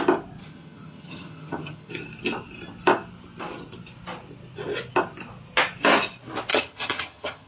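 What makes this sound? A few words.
wood handling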